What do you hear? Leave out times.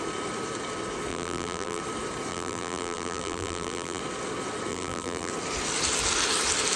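Sliced chayote simmering in a wok under a glass lid, a steady hiss of boiling liquid.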